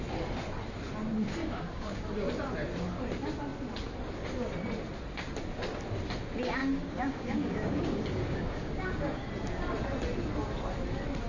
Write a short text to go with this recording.
Walking in the hospital, (Sound and Taiwan -Taiwan SoundMap project/SoundMap20121129-6), Binaural recordings, Sony PCM D50 + Soundman OKM II